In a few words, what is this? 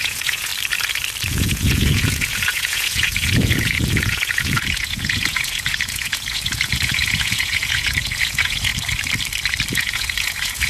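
frying oil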